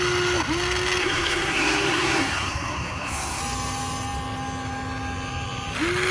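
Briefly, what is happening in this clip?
Huina RC excavator's small electric motors whining in separate runs as the boom, bucket and turntable move, each run at its own steady pitch, starting and stopping between moves.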